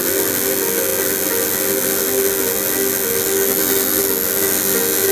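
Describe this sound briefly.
Coil tattoo machine buzzing steadily as it works.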